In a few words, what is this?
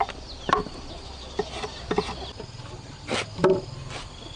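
machete chopping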